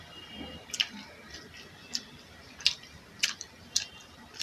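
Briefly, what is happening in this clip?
Steel fork clinking and scraping against a stainless-steel compartment plate while food is scooped up: about ten quiet, irregular clicks, a few with a brief metallic ring.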